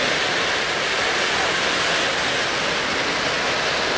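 O-scale three-rail model trains rolling past on their track, an even, unbroken rushing noise.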